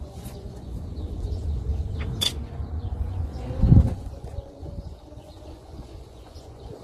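A brake pad being handled at a disc-brake caliper bracket: a few light clicks, the sharpest about two and a half seconds in, then a dull thump about four seconds in, over a low rumble that dies down after it.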